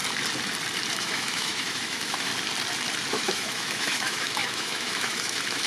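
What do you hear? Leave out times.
Wood-framed building burning fully: a steady crackling hiss of the fire, with scattered sharp pops of burning timber.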